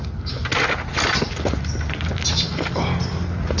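Running footsteps on pavement: an irregular patter of a few steps a second over a steady low rumble.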